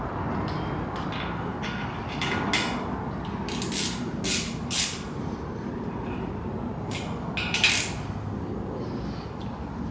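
Hand tools working bolts on the front of a bare LS V8 block: a series of short, sharp metallic clicks and clinks, about eight in all, irregularly spaced, the loudest near the end.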